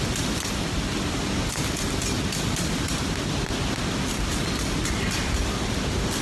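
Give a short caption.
Campfire of damp wood crackling, irregular sharp pops over a steady hiss.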